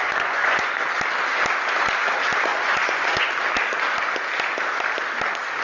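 Audience applauding, with one person near the microphone clapping steadily, a little over two claps a second, above the rest of the crowd's clapping.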